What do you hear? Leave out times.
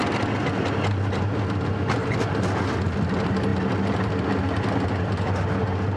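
Wiegand bobkart sledge running fast down a stainless-steel trough: a steady rolling rumble with many small rattles and knocks as it takes the curves.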